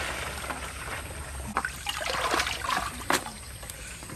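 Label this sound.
pouring water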